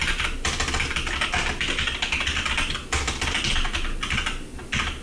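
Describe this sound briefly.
Typing on a computer keyboard: a quick, steady run of keystrokes entering a username.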